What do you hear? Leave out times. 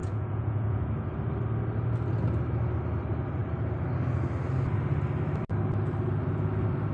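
Truck engine and road noise heard from inside the cab while driving, a steady low drone.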